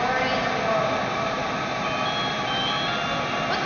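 Steady loud mechanical background noise, a continuous hum and hiss like air-handling or pool machinery, with a few faint brief pitched sounds on top.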